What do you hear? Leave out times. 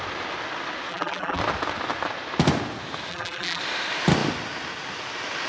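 Fireworks: aerial shells bursting with sharp bangs.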